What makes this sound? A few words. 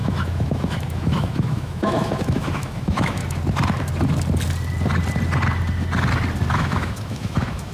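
horse hooves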